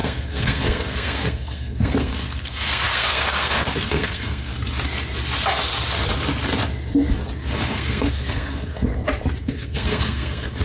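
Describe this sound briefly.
Hands squeezing a wet, soapy sponge.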